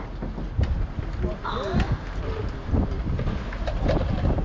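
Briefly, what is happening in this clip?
Steady low rumble of wind and sea on the open deck of a fishing boat in rough water, with scattered knocks and muffled voices now and then.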